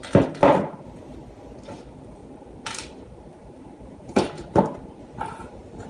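Plastic toilet parts knocked down onto a wooden tabletop: two sharp knocks from the rebuilt canister flush valve being set down near the start, a light click about three seconds in, and two more knocks a little after four seconds as parts are handled.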